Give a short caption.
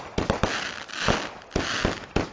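Multi-shot consumer fireworks cake firing.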